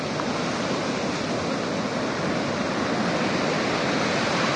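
Ocean surf washing in, a steady rushing wash that grows slightly louder in the second half.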